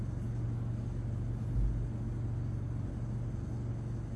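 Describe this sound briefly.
Room tone between narration: a steady low hum over faint background noise.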